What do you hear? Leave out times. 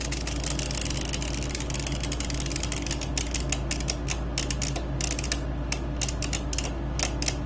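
Two Beyblade Burst tops, Geist Fafnir and Turbo Spryzen, spinning against each other in a plastic stadium.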